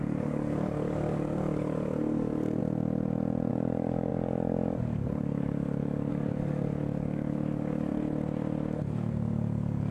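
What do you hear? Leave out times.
Motorcycle engine running under way, heard from the rider's seat, its pitch shifting with throttle and gear changes.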